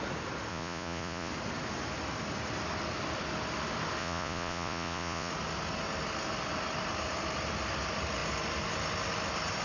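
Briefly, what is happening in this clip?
A motor vehicle engine idling steadily.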